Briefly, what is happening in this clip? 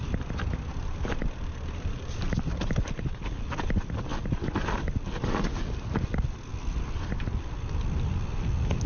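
Mountain bike rolling down a dirt singletrack: tyres running over the dirt while the chain and frame rattle.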